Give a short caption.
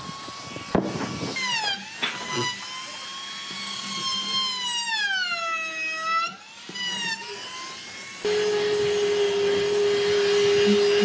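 Makita trim router whining as it cuts into a solid wood block, its pitch dipping and recovering as the bit takes load.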